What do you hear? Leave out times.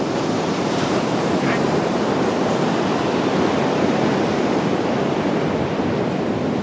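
Ocean surf breaking and washing ashore in a steady, even rush.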